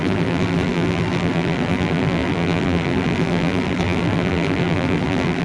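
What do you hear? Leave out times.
A steady low hum under an even hiss, a constant background drone with a few faint ticks.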